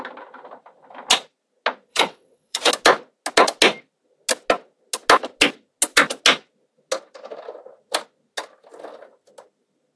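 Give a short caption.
Small magnetic balls clicking and snapping together as strips of them are set onto a wall of balls. The sharp clicks come in irregular clusters, with a softer rattle of balls shifting between them.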